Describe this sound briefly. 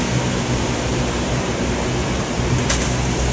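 A running fan: a steady low hum with an even rush of air, and a few faint short clicks.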